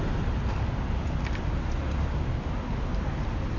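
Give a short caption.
Steady road traffic on a busy multi-lane city street: a continuous wash of car engines and tyres with a deep low rumble.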